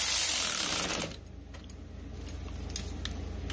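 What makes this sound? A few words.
electric ratchet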